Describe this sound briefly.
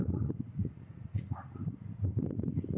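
Wind buffeting a phone's microphone.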